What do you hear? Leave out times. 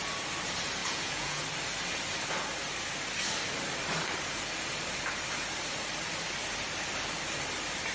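Steady hiss and hum of circuit-board factory machinery and air handling, with a few scattered clicks and knocks.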